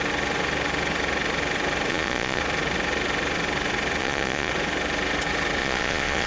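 A vehicle engine idling steadily, with a constant high hum over it.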